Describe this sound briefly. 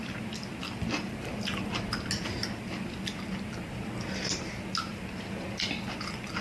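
A person chewing a mouthful of noodle soup with shrimp and greens: soft wet chewing and mouth sounds, close up.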